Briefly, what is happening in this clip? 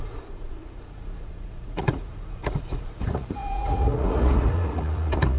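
Renault Duster heard from inside the cabin, its engine pulling in three low rumbling surges as the car churns through deep snow drifts.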